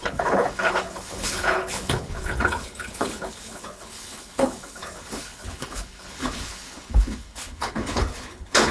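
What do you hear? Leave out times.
Kitchenware being handled at a sink: dishes and pots knocked and set down in a run of irregular clicks and knocks.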